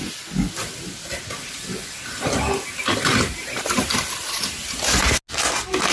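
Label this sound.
plastic packet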